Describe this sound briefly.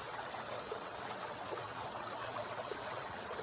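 A steady, high-pitched chorus of insects over the even rush of running stream water, unbroken throughout.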